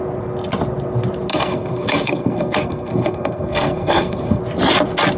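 A metal fork mashing a peeled banana on a plate: soft squashing and scraping broken by irregular sharp clicks of the tines striking the plate, over a faint steady hum.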